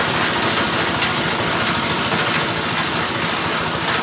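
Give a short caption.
Multipurpose grinding mill (mesin cacah) driven by an 8 hp diesel engine, running steadily under load as dry crop waste is fed into its hopper and milled to powder: a steady engine drone mixed with a grinding hiss.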